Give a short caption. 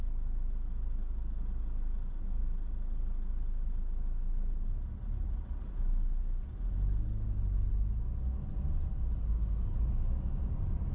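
Car engine and road noise heard from inside the moving car.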